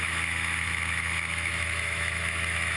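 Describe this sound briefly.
Paramotor's two-stroke engine and propeller running steadily in flight, a constant drone with a rush of air over it.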